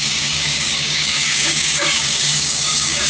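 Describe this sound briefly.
Food frying in a pan.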